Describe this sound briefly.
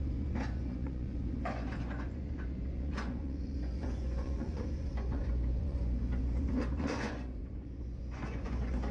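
Hitachi Zaxis 110 excavator's diesel engine running steadily.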